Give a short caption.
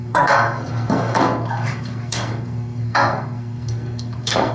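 Plastic automotive cube relays being pulled from their sockets in a relay bank and set down on a wooden tabletop.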